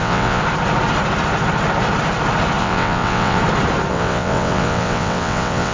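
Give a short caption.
Engine-driven corn sheller running steadily under load: a loud, even mechanical din from the engine and the threshing drum as cobs are fed in and shelled.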